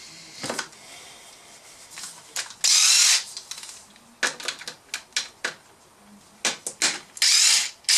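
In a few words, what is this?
electric screwdriver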